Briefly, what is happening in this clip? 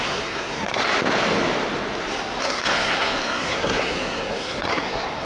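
Ice hockey play on the ice: skate blades scraping and several sharp clacks of sticks and puck.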